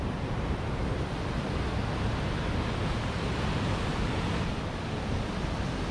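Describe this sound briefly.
Wind buffeting the microphone over the steady rush of a snowmelt mountain stream and waterfall.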